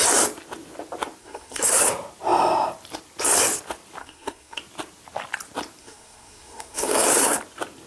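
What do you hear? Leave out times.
Close-miked eating of spicy kalguksu noodles.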